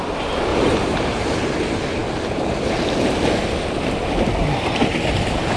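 Sea surf washing and breaking against the rocks below, with wind buffeting the microphone.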